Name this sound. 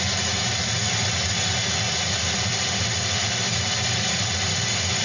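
pink noise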